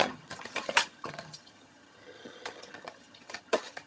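Hard plastic clicks and knocks from handling the body and ducting of a Dyson Animal Ball 2 upright vacuum as it is reclined and its blockage-release port opened: a handful of separate sharp clicks, the loudest about a second in.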